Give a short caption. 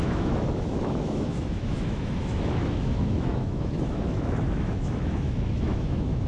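Steady airflow buffeting the camera microphone during a tandem paraglider flight, loud and unbroken.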